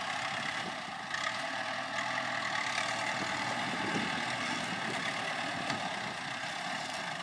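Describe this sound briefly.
Kubota tractor's diesel engine running steadily while it works a hydraulic sugarcane grab loader.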